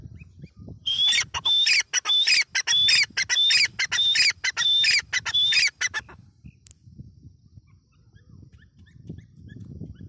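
Grey francolin (teetar) calling: a loud run of repeated, high-pitched harsh notes, about three a second. It starts about a second in and stops about five seconds later.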